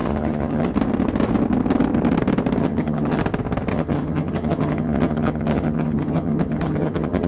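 Space Shuttle Endeavour's rocket exhaust during liftoff, its solid rocket boosters and main engines heard from the viewing area: a loud, steady deep rumble thick with rapid crackling.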